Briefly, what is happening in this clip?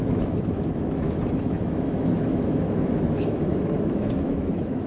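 Cab interior noise of a 1989 Chevrolet Scottsdale pickup being driven: a steady blend of engine, road and wind noise.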